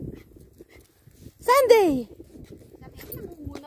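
A single short vocal cry, loud and sliding down in pitch, about halfway through, over a faint low rumble.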